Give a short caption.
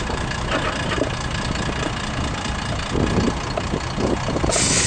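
Volvo A25C articulated dump truck's diesel engine idling.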